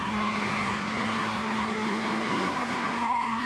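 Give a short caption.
Mercedes-Benz S-Class doing donuts, its engine held at steady high revs while the spinning rear tyres squeal on the asphalt.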